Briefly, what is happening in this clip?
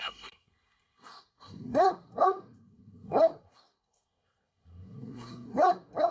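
A dog barking in three bouts of two or three loud barks each, every bout opening with a low growl.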